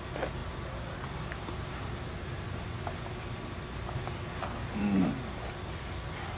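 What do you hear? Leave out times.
Steady high-pitched insect chorus, crickets chirring in the surrounding woods. A few short clicks come through, and a brief falling sound.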